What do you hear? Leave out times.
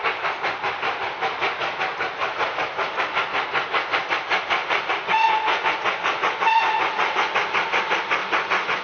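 GWR Manor class 4-6-0 steam locomotive 7812 'Erlestoke Manor' working a train, its exhaust beating quickly and evenly and growing louder as it approaches.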